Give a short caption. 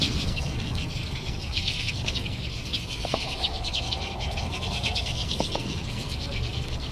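A large winter flock of Common and Hoary Redpolls calling together: a continuous, dense chatter of rapid high-pitched calls that swells and eases.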